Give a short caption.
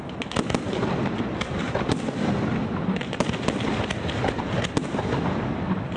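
Aerial fireworks display: a dense, continuous crackle of bursting shells punctuated by many sharp bangs.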